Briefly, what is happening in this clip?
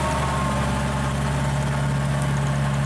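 Kubota L5018 tractor's diesel engine running steadily at constant speed while driving a rotary tiller through wet paddy soil.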